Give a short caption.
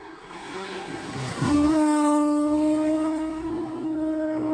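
Rally cars passing at full throttle on a gravel special stage, one after the other: each engine is held at high revs, loudest as it goes by, and drops in pitch as it passes. A single sharp crack sounds between the two passes.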